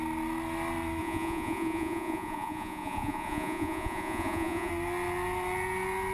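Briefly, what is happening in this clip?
Yamaha FZ6's 600 cc inline-four engine running hard at track speed, heard from a camera on the fuel tank over a steady rush of wind. The engine pitch climbs and falls as the bike speeds up and slows.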